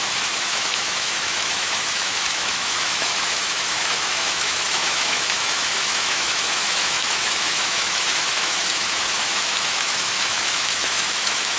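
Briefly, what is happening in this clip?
Soft, steady rain falling on wet street pavement, a dense hiss of many small drops.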